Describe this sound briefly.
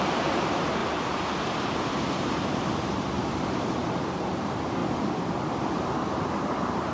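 Ocean surf washing onto a sandy beach.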